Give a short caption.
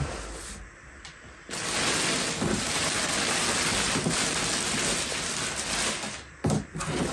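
Large cardboard statue box being handled.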